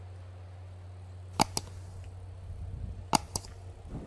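A steady low mechanical hum, broken twice by a pair of sharp cracks in quick succession: once about one and a half seconds in, and again about three and a half seconds in.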